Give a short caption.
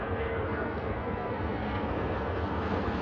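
Twin jet engines of an Airbus A330 airliner coming in to land: a loud, steady roar with engine whine tones sliding slowly down in pitch.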